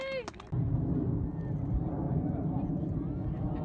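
A brief voice, then about a second in an abrupt switch to touchline ambience at a grassroots rugby league match: a steady low rumble with faint, distant spectator and player voices.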